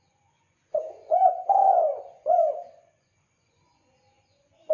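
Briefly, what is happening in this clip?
Spotted dove (tekukur) cooing.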